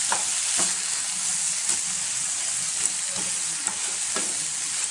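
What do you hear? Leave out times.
Beetroot, carrot and mashed potato mixture sizzling in a steel kadai as it is stirred, the spatula scraping and tapping against the pan in irregular clicks over a steady hiss.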